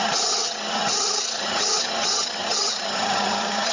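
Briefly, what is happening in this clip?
Sanden car air-conditioning compressor, belt-driven by an electric motor on a variable-frequency drive, running steadily: a steady hum under a rough, hissing scrape that flickers on and off rapidly.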